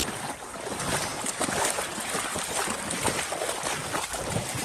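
Someone in waders wading through shallow marsh water: a steady run of sloshing, splashing steps.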